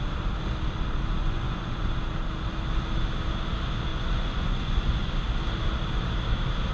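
Cabin noise of a Honda Accord CB7 on the move: the four-cylinder engine running steadily, blended with tyre and wind noise.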